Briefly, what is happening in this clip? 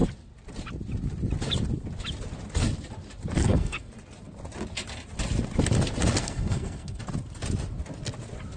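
Caged birds flapping and scuffling against wire mesh, in a string of irregular rustling bursts.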